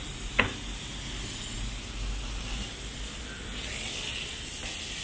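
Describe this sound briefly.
Self-service car wash high-pressure lance spraying foamy water onto a car's bodywork and wheel: a steady hiss.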